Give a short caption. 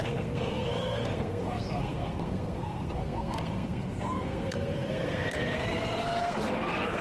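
Radio-controlled cars' motors whining in a run of rising sweeps, about five surges, as the cars speed up and pass.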